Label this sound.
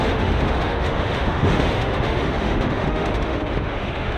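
wind noise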